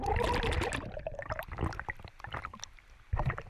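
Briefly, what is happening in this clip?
River water splashing and gurgling around a camera bobbing at the surface, dipping in and out of the water, in two bursts of sloshing.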